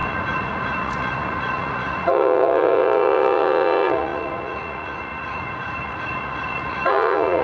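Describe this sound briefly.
A locomotive's multi-note air horn sounds a series of blasts, long ones and a short one, the last broken into quick stuttering toots.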